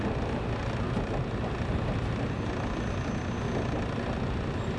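Steady running noise inside a moving JR 113-series electric train carriage: a constant low rumble of motors and wheels on rail.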